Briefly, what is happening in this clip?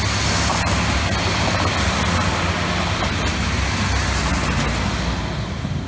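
A two-car diesel multiple unit approaching and passing close by: the low drone of its diesel engines grows steadily louder, joined by rushing wheel-and-rail noise and a few clicks from the wheels on the track as it goes past.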